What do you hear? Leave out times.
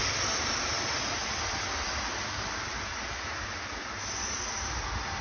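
Class 43 HST power car's MTU V16 diesel engine pulling away under power.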